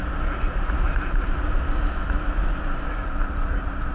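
A car driving: a steady low rumble of road and engine noise with a light hiss over it.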